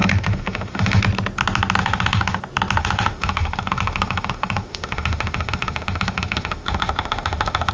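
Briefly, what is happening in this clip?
Typing on a Feker IK75 75% mechanical keyboard built with lubed Novelkeys Silk Milkshake linear switches, tall MT3 keycaps, a steel plate and foam-filled case: a muted, deadened keystroke sound with little thock or clack.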